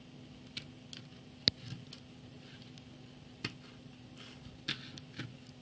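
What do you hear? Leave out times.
Scattered plastic clicks, taps and short rattles of an e-reader being taken apart by hand, its display and circuit-board assembly lifted out of the plastic frame.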